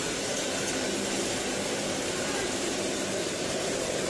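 Zirvak of meat, carrots and broth simmering in a cast-iron kazan, a steady bubbling hiss.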